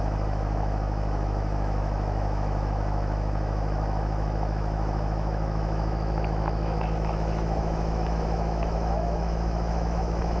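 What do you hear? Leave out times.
A 4x4's engine drones steadily as the vehicle ploughs through deep floodwater, with a continuous rush of water spraying and surging along its side.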